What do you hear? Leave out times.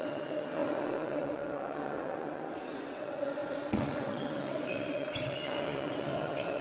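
Table tennis ball clicking off rackets and the table during doubles rallies in a large hall, over a steady hum.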